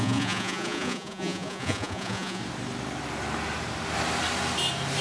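Low, steady rumble of a vehicle engine passing close by in road traffic.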